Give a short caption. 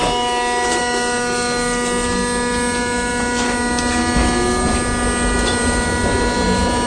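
Hiroshima Electric Railway 800-series tram's armature chopper control giving a steady electric whine of several pitched tones as the tram draws power to pull away.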